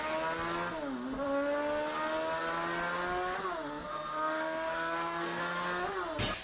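A vehicle engine accelerating hard through the gears: its pitch climbs steadily, drops sharply at each of three gear changes, then climbs again. Near the end the engine note falls away in a short burst of noise.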